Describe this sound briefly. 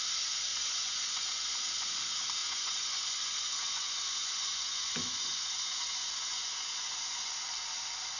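Steam hissing out of an Afghan aluminium pressure cooker's weighted valve, held open with a wooden spoon for a manual pressure release.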